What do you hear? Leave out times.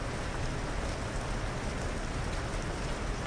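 Steady rain falling, an even hiss with a few scattered louder drops.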